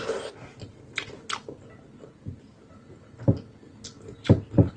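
Close mouth sounds of a person eating rice and fish by hand: soft chewing with scattered wet smacks and clicks, the louder ones in the second half.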